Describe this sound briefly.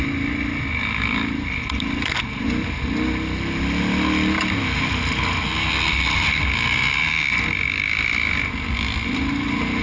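Can-Am Outlander ATV engine revving up and down as it is ridden hard over rough ground, with a few sharp knocks.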